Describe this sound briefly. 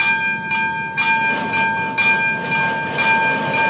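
Railway level-crossing warning bell ringing rapidly and continuously: the signal that the crossing barriers are about to come down.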